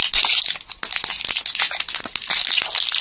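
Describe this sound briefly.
Thin plastic wrapper being peeled and torn off a toy lollipop's round plastic capsule.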